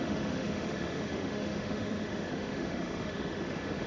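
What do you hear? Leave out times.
Tour helicopter's turbine engine and rotor running steadily: a dense, even thrum with thin, steady high-pitched whine tones over it.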